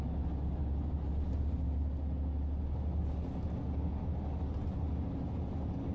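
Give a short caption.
Diesel bus engine and road noise heard from inside the passenger saloon while the bus is on the move.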